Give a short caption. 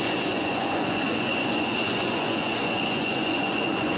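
F-16 fighter jet engines running on the ground: a loud, high turbine whine over a steady rumble.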